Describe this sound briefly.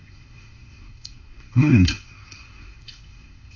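A man tasting a mouthful of baked beans.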